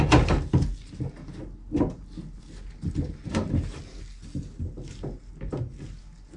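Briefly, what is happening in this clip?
Knocks, clunks and scrapes of a brass shower valve body and copper pipe fittings being handled and fitted together.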